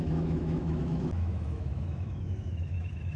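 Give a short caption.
A car engine running loudly at close range.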